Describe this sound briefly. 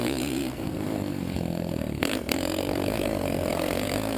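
Sport ATV's engine, heard close from the rider's helmet camera, revving up and falling back again and again as it is ridden hard around a dirt motocross track.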